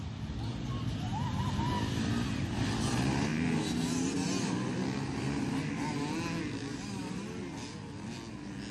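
A big pack of enduro dirt bikes revving through a dirt corner, many engines at once with their pitches rising and falling over one another. It swells to its loudest about three to four seconds in, then eases a little as the bikes keep streaming past.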